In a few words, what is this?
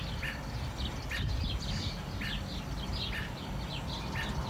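bird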